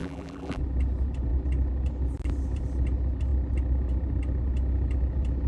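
Steady low rumble of a car heard from inside the cabin, starting about half a second in.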